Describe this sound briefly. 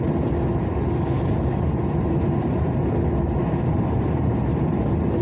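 Steady engine and road noise of a vehicle cruising along a highway, with a constant hum.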